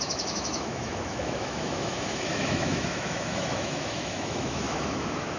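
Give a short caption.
Sea waves washing and breaking against a stone seawall.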